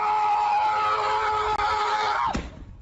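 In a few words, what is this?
siren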